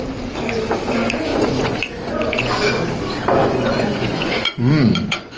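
Knives and forks clinking and scraping on ceramic plates as steak is cut and eaten, a few sharp clicks standing out, the loudest near the end.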